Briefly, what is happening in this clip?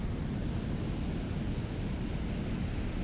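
Steady rush of water spilling over a low dam spillway and churning below it, heavy in low rumble.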